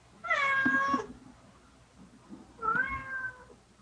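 A cat meowing twice, faintly: one meow about half a second in and a second, slightly longer one about three seconds in.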